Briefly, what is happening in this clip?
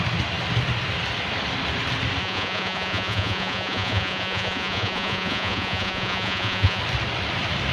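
OO-gauge Hornby HST model running on its track: a steady rushing whirr of the motor and the wheels on the rails, with no engine sound since the model has no sound decoder.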